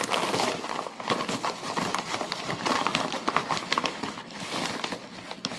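Paper packaging and a packing slip being handled: irregular crinkling and rustling with many small sharp clicks.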